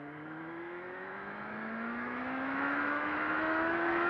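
Suzuki GSX-R 750 streetfighter's inline-four engine pulling steadily under acceleration in one gear, its pitch rising slowly and its level growing, with wind noise around it.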